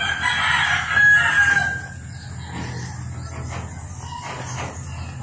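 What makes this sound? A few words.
rooster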